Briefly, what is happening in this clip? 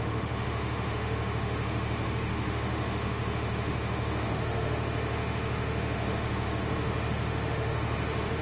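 Steady drone of heavy hydraulic machinery running as a grapple arm swings a scrap car shell into a car baler's chamber.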